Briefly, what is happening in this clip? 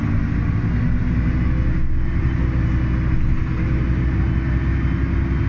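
Jelcz M121MB/3 city bus's diesel engine running steadily while the bus drives, heard loud from the rear seats inside the cabin.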